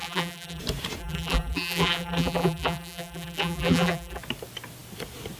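Irregular small plastic clicks and taps from a Qixels 3D cube maker being handled: its hinged lid and frame set down and moved, with a louder knock about three and a half seconds in.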